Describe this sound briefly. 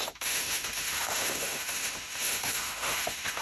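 Bubble-wrap bag crinkling and crackling as it is handled and items are pulled out of it, in irregular bursts.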